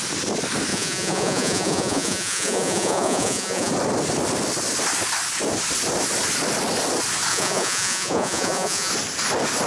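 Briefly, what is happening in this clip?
Skis hissing as they slide and turn over snow, with wind rushing on the microphone.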